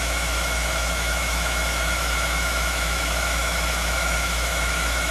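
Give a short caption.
Handheld electric hot-air blower running steadily over wet epoxy resin: a continuous rushing of air with a steady fan whine.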